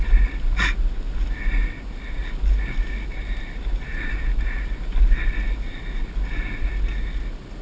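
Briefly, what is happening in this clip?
Wind rumble on a helmet-mounted GoPro Hero2's microphone while a mountain bike is ridden over a bumpy dirt pump track.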